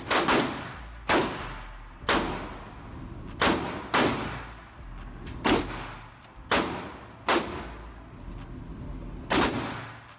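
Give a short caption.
Handgun fired in slow single shots at an indoor range.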